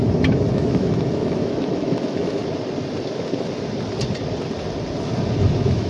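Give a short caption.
Rain falling on the fabric of a fishing shelter.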